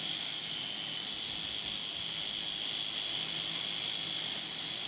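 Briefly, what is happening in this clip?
Electric livestock clippers running with a steady high-pitched motor whine over a hiss, while they trim a dairy cow's hair.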